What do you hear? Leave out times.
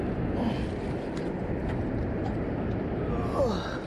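Wind buffeting the microphone, a steady low rush with no rhythm.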